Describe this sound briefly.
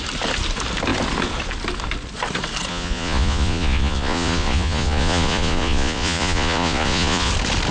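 Wind buffeting the microphone of a rider-mounted action camera as a mountain bike rolls fast down a dirt trail, with tyre noise and knocks and rattles from the bike over rough ground.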